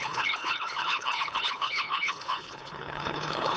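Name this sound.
goose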